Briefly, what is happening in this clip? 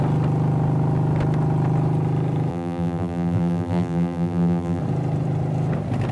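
Cruiser motorcycle engine running steadily at road speed, heard from the rider's seat.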